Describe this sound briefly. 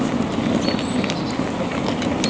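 Wood fire crackling with sharp pops over a steady hiss.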